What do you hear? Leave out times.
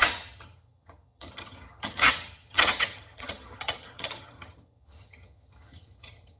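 Metal pipe clanking and rattling as it is handled and set into a chop saw's vise.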